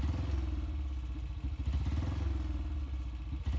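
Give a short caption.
BSA Gold Star DB32's 350 cc single-cylinder pushrod engine running, its throttle blipped again and again.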